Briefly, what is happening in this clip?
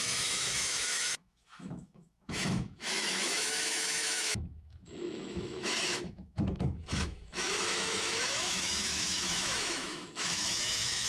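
Cordless drill-driver backing old screws out of a canoe's wooden gunwales.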